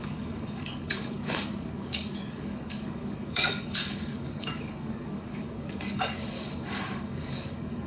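Metal fork and spoon clicking and scraping against a plate as a boiled egg is cut and noodles are twirled, with soft wet eating sounds between the clicks. About a dozen short clicks, the sharpest a little over halfway, over a steady low hum.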